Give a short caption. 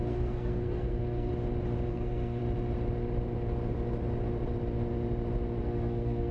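Sport motorcycle's inline-four engine running at a steady cruise, its pitch holding constant, with wind and road noise underneath.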